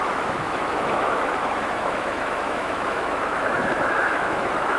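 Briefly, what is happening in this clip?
A steady rushing noise that swells briefly a few times.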